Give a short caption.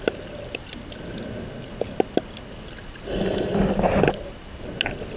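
Underwater sound picked up through a GoPro housing while snorkeling over a rocky reef.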